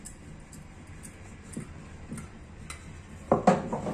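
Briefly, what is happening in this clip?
Wooden rolling pin rolling out chapati dough on a round wooden board, with irregular wooden knocks and clacks as the pin is rolled, lifted and set down.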